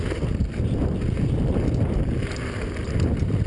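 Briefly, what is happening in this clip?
Enduro mountain bike descending a forest dirt trail at speed: heavy wind buffeting on the action camera's microphone over a steady rumble of tyres on dirt, with frequent sharp knocks and rattles from the bike over bumps and roots.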